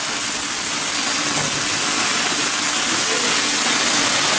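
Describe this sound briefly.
Automatic wire-fed (MIG) welding arc on a pipe-to-flange seam, hissing and crackling steadily.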